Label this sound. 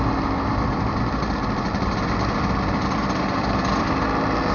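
scooter engine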